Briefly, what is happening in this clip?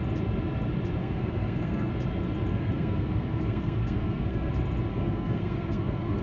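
Cabin noise of a Boeing 777-300ER on descent: a steady rush of air and the whine of its GE90 engines, several steady tones over a low rumble.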